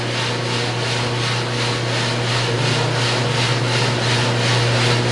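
Drum coffee roaster running mid-roast: a steady motor hum under the rustle of coffee beans tumbling in the rotating drum, pulsing evenly a few times a second.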